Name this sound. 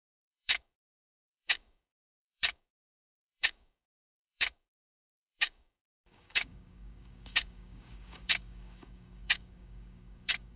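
clock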